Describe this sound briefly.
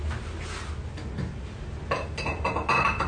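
A cosmetic cream jar and its lid being handled and opened.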